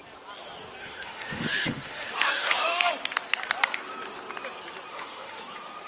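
Voices of players and spectators shouting across an open rugby pitch, loudest about two to three seconds in, followed by a quick run of sharp claps.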